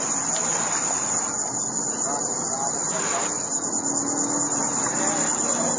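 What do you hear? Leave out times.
A steady, high-pitched chorus of insects trilling with a rapid pulse.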